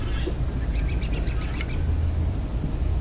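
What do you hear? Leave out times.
Ducks quacking in several short bouts over a steady low rumble.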